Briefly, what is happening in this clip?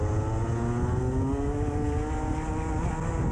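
Racing kart engine heard from on board under full throttle.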